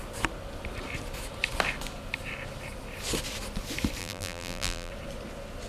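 Two puppies playing and wrestling at close range on a cushion: scattered scuffles, rustles and short clicks of paws and mouths on fabric, over a faint steady hum.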